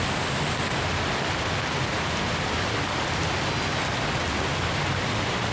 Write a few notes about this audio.
Bird calls, Rainy Day, Zoom H2n MS+XY